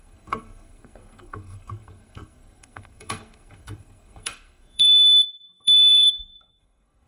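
A pencil taps and clicks against the test button of a ceiling smoke alarm. About five seconds in, the alarm's horn sounds two loud, high-pitched beeps, each about half a second long, less than a second apart, before going quiet: a brief self-test sounding that is not held.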